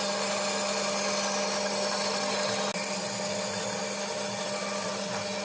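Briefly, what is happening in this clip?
Bandsaw running with a steady hum, its blade cutting a curve through a thick wooden block.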